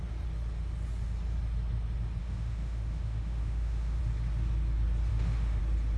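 Diesel engine of a heavy Peterbilt tow truck running as it pulls forward, a deep rumble that grows louder as it nears and drops off abruptly near the end.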